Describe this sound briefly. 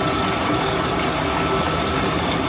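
Steady sizzling hiss of food frying in hot oil.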